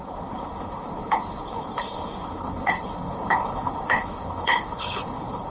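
Kitchen knife chopping soft ripe jackfruit into small dice on a wooden chopping board: six separate blade knocks on the wood about every half second, the last the loudest, then a short scrape.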